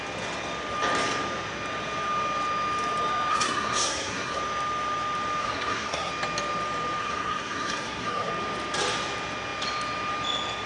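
Foundry machinery running steadily while molten iron is poured from a ladle, with a constant high-pitched whine over the hum. A few short knocks come through about a second in, near the middle, and again a couple of seconds later.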